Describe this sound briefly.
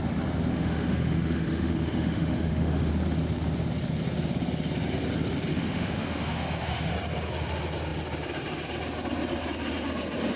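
Black Hawk helicopter's rotors and turbine engines running loud as it takes off and flies overhead.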